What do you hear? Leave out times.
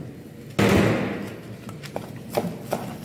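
Batter being mixed by hand in a stainless steel bowl.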